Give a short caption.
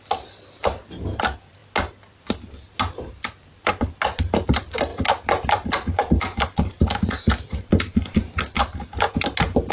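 Slime being kneaded and pressed by hand on a wooden tabletop, making sticky popping and crackling sounds as fingers push into it and pull away.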